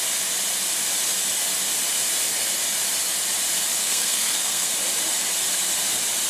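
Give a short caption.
Steady, loud hiss of steam from a railway steam locomotive standing nearby, changing in level at a couple of points.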